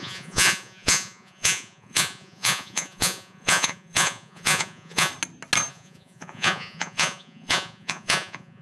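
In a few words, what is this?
hammer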